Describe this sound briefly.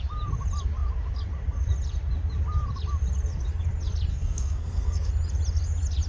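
Birds calling.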